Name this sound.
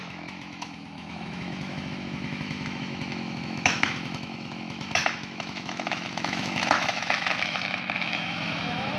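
chainsaw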